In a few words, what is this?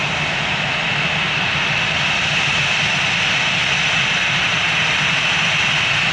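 jet engine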